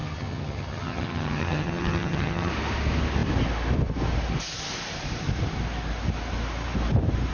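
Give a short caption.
Open-top double-decker tour bus under way: engine and road rumble mixed with wind on the microphone, rising and falling in loudness.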